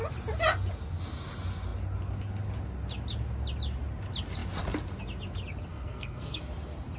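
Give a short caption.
Young chickens peeping and chirping with many short, high calls, with a few wing flaps and sharp knocks as they hop and flutter about.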